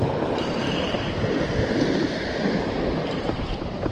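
Small waves breaking and washing up a sandy beach, with wind rumbling on the microphone.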